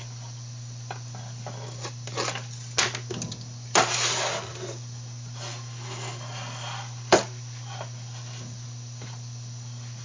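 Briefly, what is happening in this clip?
Aluminium curtain track and small plastic fittings being slid and handled on a wooden tabletop: intermittent rubbing scrapes and sharp clicks.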